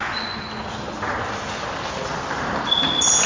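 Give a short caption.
Spectators clapping in a sports hall after a table tennis rally.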